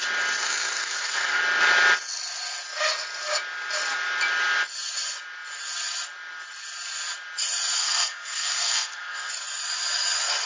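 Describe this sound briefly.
Wood lathe running with a steady whine while a turning gouge cuts into the spinning wooden blank, throwing off shavings in a rasping hiss; the cut breaks off and resumes several times.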